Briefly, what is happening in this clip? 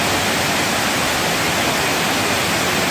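Waterfall: water cascading over broad rock tiers, a steady, unbroken rush.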